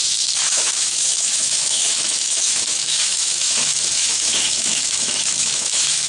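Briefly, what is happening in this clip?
Fried rice sizzling in a hot pan while a spatula stirs and scrapes it, with frequent short scraping and tapping strokes over a steady sizzle.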